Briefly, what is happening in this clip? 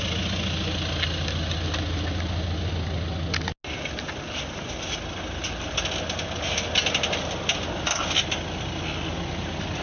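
Volkswagen Amarok pickup's engine running steadily at low revs as the truck crawls over steel ramp obstacles, with scattered clicks and knocks from the ramps.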